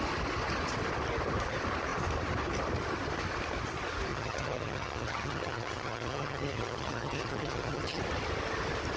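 Wind buffeting the microphone of a camera riding on a slowly moving vehicle, over a low, steady rumble of the vehicle and its tyres.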